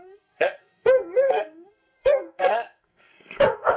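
A Weimaraner 'talking back': four bursts of drawn-out, howl-like yowling grumbles whose pitch wavers up and down, with short pauses between them. It is the dog's vocal protest at being told no.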